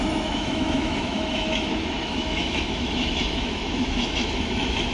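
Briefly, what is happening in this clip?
Passenger trains running past close by.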